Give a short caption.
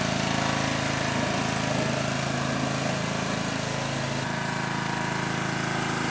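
Small gas engine of a pressure washer running steadily while its wand sprays water onto a wheel to blast off old plastidip and paint.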